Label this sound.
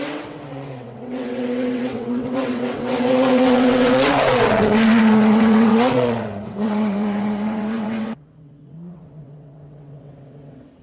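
rally car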